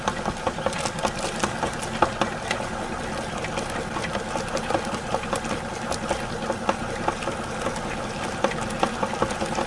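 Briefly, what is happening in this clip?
Electric meat grinder running as it grinds frozen chocolate-coated ice cream bars, a steady motor hum with a rapid, continuous rattling clatter from the gears and auger.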